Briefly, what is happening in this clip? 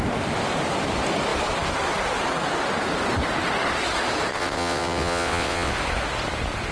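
Ocean surf breaking on the shore.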